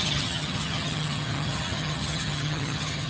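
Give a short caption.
A car driving past.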